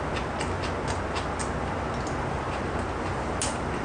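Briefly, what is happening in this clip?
A person eating: soft chewing and scattered small clicks of chopsticks against a stainless steel meal tray and rice bowl.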